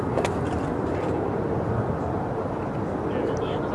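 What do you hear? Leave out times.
Jet engines of a Boeing 767-300 freighter rumbling steadily during its landing rollout.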